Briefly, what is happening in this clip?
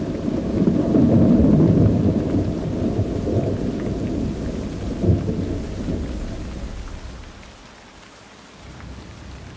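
Thunderstorm: two long rolls of thunder in heavy rain.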